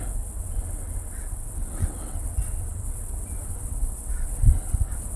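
A few faint, short bird calls in the background over a low, steady hum, with one brief low thump a little before the end.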